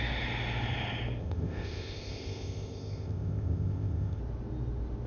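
A woman breathing slowly in and out through the nose, heard as soft rushes of breath with a pause of about two seconds near the end, over a steady low hum.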